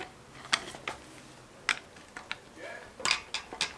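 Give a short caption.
Steel hand tools clicking and tapping on a Honda K20 cylinder head as a flat-head screwdriver and a pry bar work the camshaft and rocker-arm assembly loose. The taps are irregular.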